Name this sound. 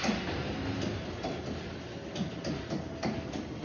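garage door opener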